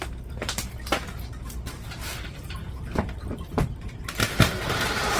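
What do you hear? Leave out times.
Scattered light knocks and clicks from hands-on work on a stovepipe fitting.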